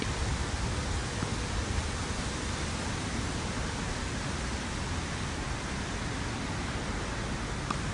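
Steady wind noise on the microphone, with one faint sharp pock near the end as a tennis racket strikes the served ball, followed by low wind buffeting that swells on the microphone.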